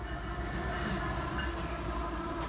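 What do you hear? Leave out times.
A CSX freight train's open-top hopper cars rolling past, wheels clattering over the rail joints.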